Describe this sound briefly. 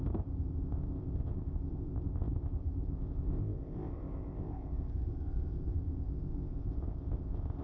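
Porsche 930 Turbo's air-cooled turbocharged flat-six idling steadily, heard inside the cabin.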